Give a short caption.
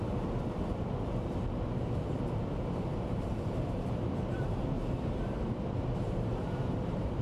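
Steady road and engine noise heard inside a car's cabin at highway speed.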